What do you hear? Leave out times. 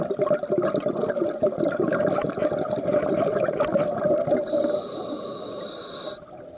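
Scuba breathing through a regulator underwater: long bubbling exhalations.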